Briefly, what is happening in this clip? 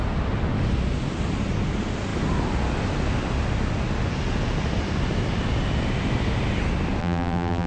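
Helicopter engine and rotor drone heard inside the cabin, with a rush of wind from the open door.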